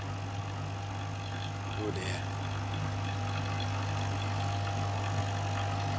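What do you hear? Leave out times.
Electric vacuum pump running with a steady low hum, evacuating a sealed jar of room-temperature water to very low pressure.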